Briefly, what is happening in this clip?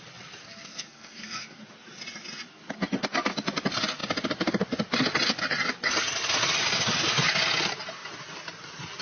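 Scraping and rubbing on packed earth as hands and simple tools shape and smooth earthen benches and walls.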